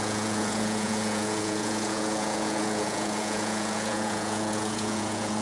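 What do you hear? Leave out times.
Walk-behind gas lawn mower's small engine running under load as it cuts tall, thick grass.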